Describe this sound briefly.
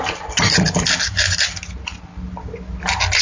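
Irregular clicks, snips and scraping from pliers working the copper winding wire on an electric motor armature during rewinding.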